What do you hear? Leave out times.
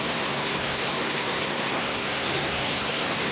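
Steady rush of flowing water, with a few scattered snaps and knocks.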